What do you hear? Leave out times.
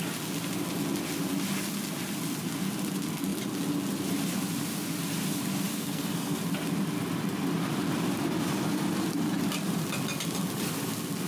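Commercial wok range burner running with a steady low rush, while water runs from the wok-station tap and liquid sizzles and boils in the hot wok as it is ladled and vegetables are blanched.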